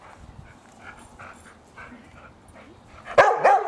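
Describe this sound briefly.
A dog barking in play.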